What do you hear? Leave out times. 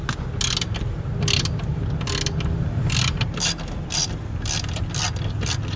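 Hand tools working on a car's engine bay: bursts of rapid ratchet-wrench clicking and scattered sharp metal clinks as bolts and fittings are undone, over a steady low rumble.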